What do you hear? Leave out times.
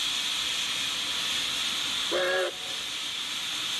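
Steady loud steam hiss in the cab of Denver and Rio Grande Western K-36 steam locomotive #488, over the low rhythmic exhaust chuff of the working engine. Late on, a single short steam whistle toot.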